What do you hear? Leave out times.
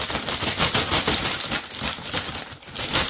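Cardboard box and packing material being handled.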